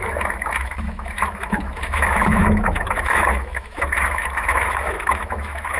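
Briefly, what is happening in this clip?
Kayak paddling.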